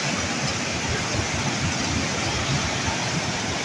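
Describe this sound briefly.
Muddy floodwater rushing in a steady torrent across a flooded field, a continuous even rush of water noise.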